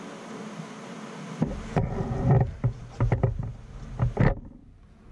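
Hand-operated Cowboy Outlaw leather sewing machine stitching through a thick leather holster: a run of clunks, a few a second, starting about a second in and stopping near the end.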